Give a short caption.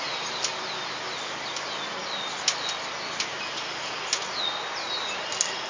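A songbird in the background repeating short, falling chirps over a steady outdoor hiss, with a few faint clicks.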